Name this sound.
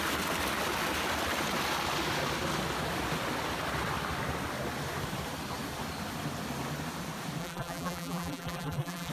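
stream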